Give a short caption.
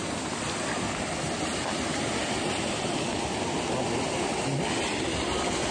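A steady rush of flowing spring water from a stream, growing slightly louder.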